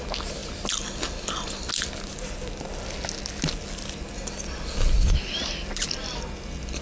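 Close-miked eating sounds of biting into and chewing a fried chicken burger, with a few sharp crunches. A loud, low thump comes about four and a half seconds in.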